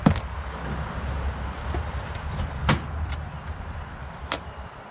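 End-cutting nippers gripping and snapping nails pulled out from the back of door trim: sharp clicks, the loudest just after the start and others about three and four and a half seconds in, over a steady low rumble.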